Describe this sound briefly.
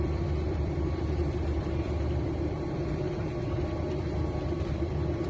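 Steady drone inside an airliner cabin: the deep, even roar of jet engines and air flow, with a few faint steady whines over it.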